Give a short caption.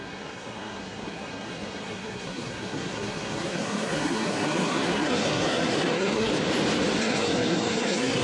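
Freight train of covered wagons rolling past on electrified main line track: a steady rumble of wheels on rail.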